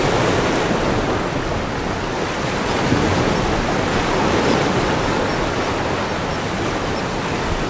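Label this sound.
ocean waves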